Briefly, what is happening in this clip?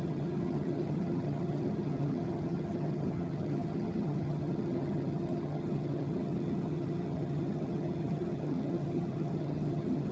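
A steady, even rush of airliner cabin noise as heard from inside the cabin: a constant low-pitched noise that holds its level throughout.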